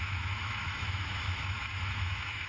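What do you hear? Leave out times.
Loud, steady rush of freefall wind over a GoPro's microphone during wingsuit flight.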